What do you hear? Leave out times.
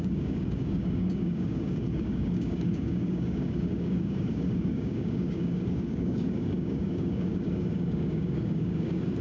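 Steady low rumble inside the cabin of a Boeing 737-800 taxiing, its CFM56 engines at idle, with a constant low hum underneath.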